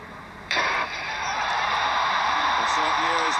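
A starting pistol fires about half a second in. Stadium crowd noise follows at once and keeps swelling, and a commentator's voice comes in near the end.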